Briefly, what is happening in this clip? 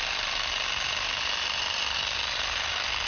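Battery-powered garden trimmer running at full speed while cutting vegetation.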